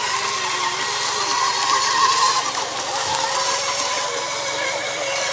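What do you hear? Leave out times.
High-pitched whine of electric Mini Mono class RC racing boats running flat out across the water, over a hiss of spray.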